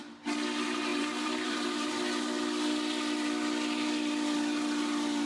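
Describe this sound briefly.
N&W 611 steam locomotive's chime whistle sounding a long-long-short-long grade-crossing signal.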